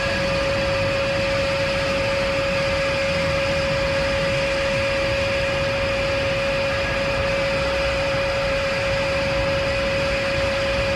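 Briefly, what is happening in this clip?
Noise-improvisation drone: a dense, unchanging wall of hiss with one loud steady mid-pitched tone held through it and fainter high tones above.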